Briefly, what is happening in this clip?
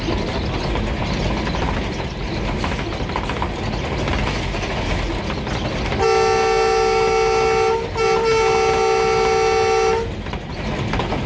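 ZCU-20 diesel-electric locomotive running along the track with a loud, steady running noise.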